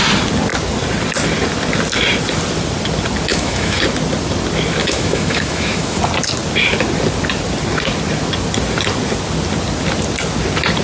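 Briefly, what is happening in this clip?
A person biting and chewing a Hot Pocket close to the microphone: faint, irregular clicks and crunches of the crust.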